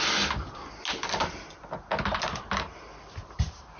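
Light clicks and knocks from a caravan's chrome bathroom door handle and latch being worked, with a soft rustle at the start and a quick run of clicks about two seconds in.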